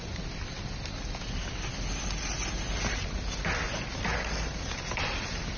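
Soft rustling and handling noises of a cloth torch being worked on the end of a bamboo pole, a few short rustles over a faint steady high hiss.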